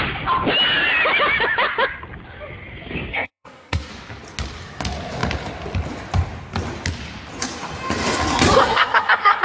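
Voices shouting in a gym, then a run of sharp thuds and slaps of feet and bodies landing on mats and a mini trampoline in a hall. Near the end comes loud, hard laughter in quick repeated bursts, about four a second, which is the loudest sound.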